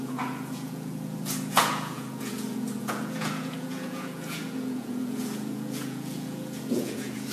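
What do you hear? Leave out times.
Kitchen knife cutting fruit on a cutting board: irregular knocks and clicks of the blade against the board.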